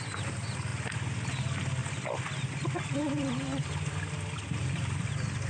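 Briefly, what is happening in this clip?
A chicken clucking, with a few sharp knocks over a steady low hum.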